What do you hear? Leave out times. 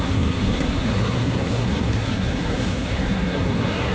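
Motorcycle engine running while riding, over wind and road noise.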